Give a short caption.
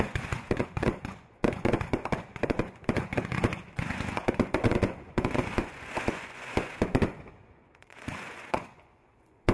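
Consumer aerial fireworks in a finale: rapid, overlapping bangs of shells bursting in the sky.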